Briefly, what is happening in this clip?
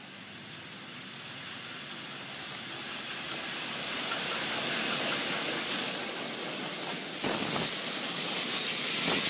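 Two GWR steam locomotives, Hall-class 4965 and Castle-class 5043, coupled together and running light engine, approach and pass close by. The noise builds steadily, is loudest as they pass.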